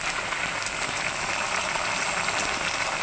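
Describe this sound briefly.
Broth boiling in a wok around a block of dry pancit canton noodles: a steady bubbling hiss with small crackles.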